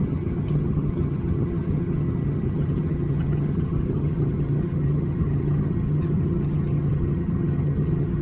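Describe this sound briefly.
Jet engine and airflow noise inside the cabin of an Airbus A321-200 during its departure: a steady rumble with a steady droning hum over it that does not change.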